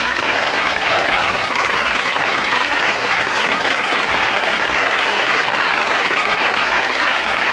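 A studio audience applauding, a steady, dense clapping that lasts throughout.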